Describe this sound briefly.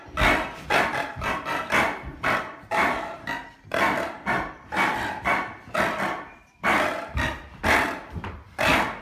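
Rhythmic vocal soundtrack.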